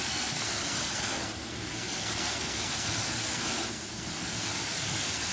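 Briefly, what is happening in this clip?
Steady rushing splash of many fountain jets falling into a shallow pool, mixed with wind blowing across the microphone in a sandstorm.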